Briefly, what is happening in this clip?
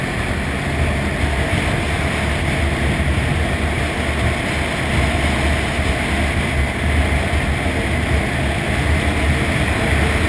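ATV engine running steadily under way on a dirt trail, with wind noise on the microphone and a constant low rumble.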